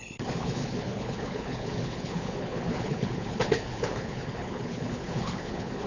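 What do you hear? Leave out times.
A train running on the line, its wheels clacking over the rail joints.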